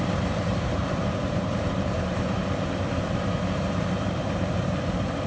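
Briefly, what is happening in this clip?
Small rice combine harvester running steadily under load as it harvests, its engine and machinery making an even drone that slowly grows a little fainter as the machine moves away.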